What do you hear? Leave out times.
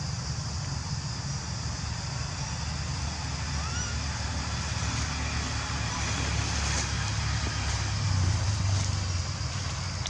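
Steady low rumble under a constant high hiss of background noise, with no distinct calls.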